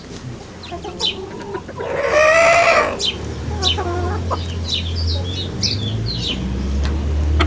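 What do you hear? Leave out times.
Silver Appenzeller Spitzhauben chickens clucking and calling, with short high calls throughout.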